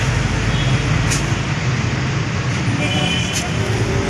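Small gasoline engine of a one-bagger concrete mixer running steadily with its drum turning. Two short sharp sounds about a second in and near the end.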